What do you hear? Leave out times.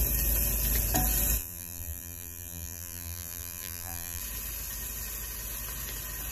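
Smoked bacon sizzling as it fries.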